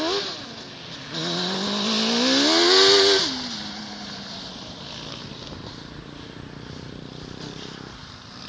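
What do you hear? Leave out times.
Honda CBR600 inline-four motorcycle engine in a go-kart, revving hard as the kart accelerates.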